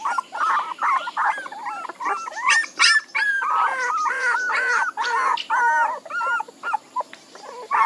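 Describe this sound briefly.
A litter of young puppies whining and whimpering.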